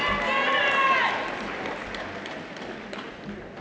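A faint voice speaking off-microphone in a large hall, fading out about a second in, with a few light clicks scattered through.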